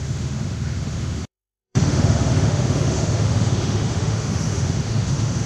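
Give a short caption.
Steady low rumble of outdoor background noise with no clear animal calls.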